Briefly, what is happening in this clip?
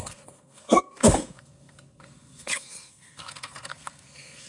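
Handling noise from toys and the camera being moved about on a bedspread.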